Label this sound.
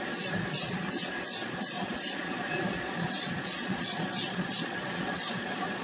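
spray can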